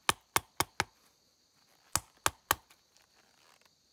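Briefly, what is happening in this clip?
Firewood being split into kindling on a wooden stump chopping block: dozens of sharp wooden knocks in quick runs of a few blows each.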